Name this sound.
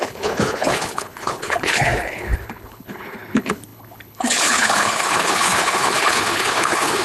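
high banker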